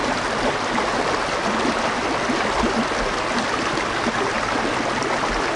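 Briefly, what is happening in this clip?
Steady, even hiss of flowing water, with no distinct events.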